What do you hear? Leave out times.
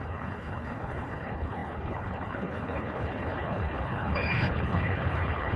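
Jet engines of a Boeing 737-800, CFM56-7B turbofans, at takeoff power as the airliner rolls down the runway. A steady engine rush with a thin high fan whine, growing gradually louder and deeper as the aircraft comes closer.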